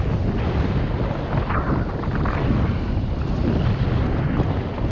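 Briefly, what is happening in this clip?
Wind buffeting an action camera's microphone while riding down a groomed ski slope, with the hiss and occasional scrape of edges sliding over packed snow.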